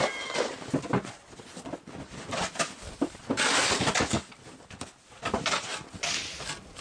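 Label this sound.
snow shovel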